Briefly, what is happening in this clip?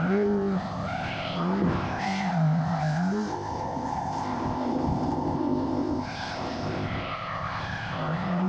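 Drift cars' engines revving up and down again and again while their tires squeal and skid through the corners.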